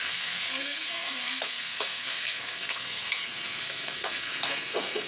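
Crispy pork stir-frying in a wok: a steady sizzle, with sharp clacks of the spatula against the wok, about eight of them, mostly in the second half.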